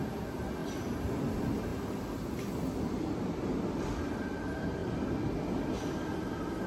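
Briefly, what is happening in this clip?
Sydney Trains Tangara double-deck electric train moving through an underground station.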